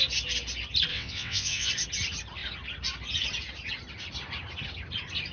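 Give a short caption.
A flock of budgerigars chirping and chattering.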